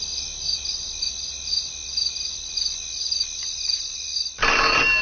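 Night insects chirping steadily, then, about two-thirds of the way in, a telephone bell starts ringing loudly in short repeated bursts.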